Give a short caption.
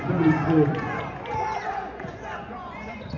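Live high school basketball play in a school gymnasium: the ball being dribbled on the hardwood floor and sneakers squeaking.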